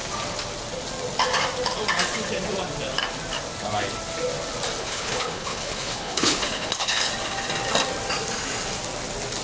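Shredded cabbage sizzling steadily on a hot steel teppanyaki griddle, with a few sharp metallic clacks of the cook's spatulas against the plate.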